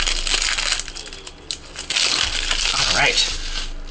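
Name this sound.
plastic wrapper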